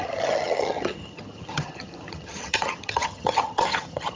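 Close-up eating sounds: soft chewing at first, then a quick run of sharp clicks, about three a second, as a plastic spoon scrapes and taps rice out of a plastic bowl.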